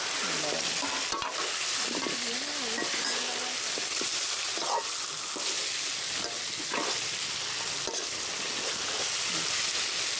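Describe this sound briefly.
Whole climbing perch fish frying in spice paste in a metal karai, sizzling steadily. A metal spatula scrapes and clicks against the pan as the fish are stirred and turned.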